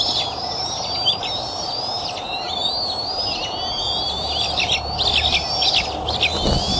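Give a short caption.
Juvenile bald eagle calling over and over.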